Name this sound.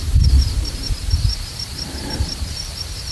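insect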